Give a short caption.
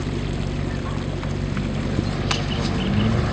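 Jeep Grand Cherokee ZJ's engine running as it drives off-road, getting louder as it comes closer.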